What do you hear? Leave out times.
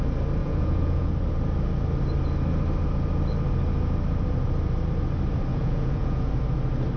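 Mercedes-Benz Unimog 1250's diesel engine running steadily as the truck drives, a continuous deep drone.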